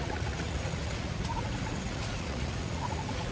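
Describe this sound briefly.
A mother duck and her ducklings calling softly.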